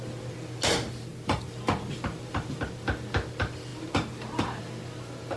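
A small hand tool clicking and scraping against an unfired clay ewer while cleaning up the seam line where the spout was attached: one sharp click about half a second in, then a run of lighter, irregular clicks, over a steady low hum.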